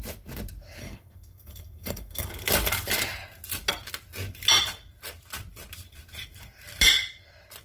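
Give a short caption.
A serrated bread knife sawing back and forth through a crusty baked roll, in short rasping strokes, while a fork holds it down.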